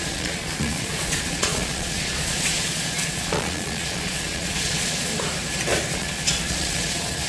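Hand-eating sounds: fingers mixing and scooping rice on a steel plate, with chewing and a handful of short, sharp clicks and smacks over a steady hiss.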